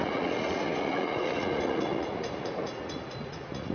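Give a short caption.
Passenger train coaches rolling past close by, wheels clattering on the rails.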